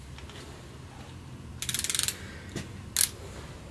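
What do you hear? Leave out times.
Torque wrench being handled and fitted to a cylinder head bolt: scattered light metal clicks and taps.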